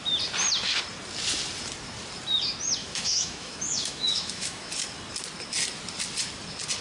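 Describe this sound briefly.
Pine boughs rustling, with scattered sharp twig snaps as the branches are handled and trimmed.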